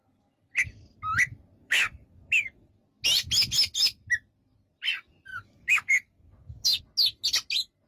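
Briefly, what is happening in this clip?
Male Oriental magpie-robin (kacer) singing: loud, varied phrases of harsh chattering notes mixed with short whistles that slide down in pitch, with brief pauses between phrases.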